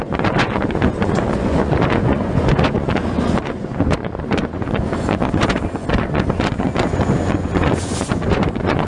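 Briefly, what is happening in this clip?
A moving diesel-hauled train heard from on board, with wind buffeting the microphone over the locomotive's steady low drone. Frequent, irregular clicks and knocks come from the wheels on the rails.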